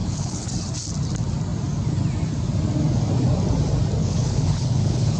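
Steady, low rumbling background noise with an even hiss over it, with no clear single event.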